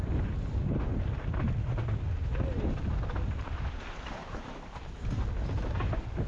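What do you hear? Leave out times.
Wind buffeting a helmet camera's microphone as a downhill mountain bike runs fast down a dirt forest trail, with a constant run of rattles and knocks from the bike over the rough ground.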